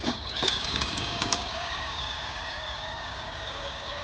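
Battery-powered ride-on toy jeep starting to move with a few clicks, then the steady whine of its electric drive motors and gearboxes as it drives.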